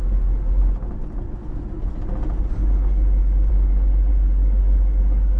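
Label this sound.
minibus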